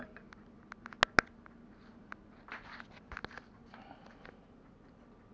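Wooden spatula knocking and scraping against a frying pan as a ground pork and scallion omelette is stirred and pushed around. It comes as a scatter of sharp knocks with short scrapes, the loudest two knocks close together about a second in.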